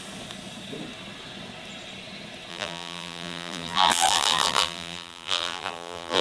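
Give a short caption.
Cooking pots, dishes and metal utensils clinking and knocking in scattered bursts.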